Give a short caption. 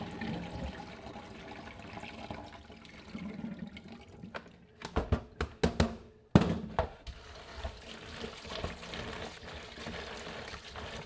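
Kitchen tap running into a plastic basin of shredded potato in a stainless steel sink, the water splashing as a hand swishes the strips to rinse off their starch. A few short knocks break in now and then.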